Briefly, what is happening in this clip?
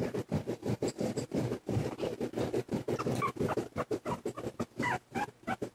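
Two-and-a-half-week-old silky terrier puppy snuffling and nosing at the carpet, a rapid run of short soft sounds.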